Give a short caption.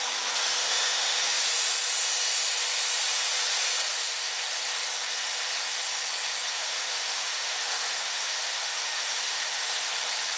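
Sandpaper pressed against the pencil sharpener's steel shell as it spins in a power-tool chuck.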